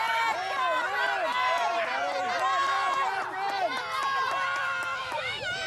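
Many spectators shouting and cheering over one another, with no single voice standing out. The noise rises suddenly at the start and stays loud.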